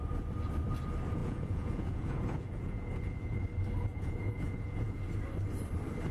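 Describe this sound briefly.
Loaded container wagons of a long freight train rolling past on the rails, a steady low rumble of wheels on track. Thin, high wheel squeals come and go over it.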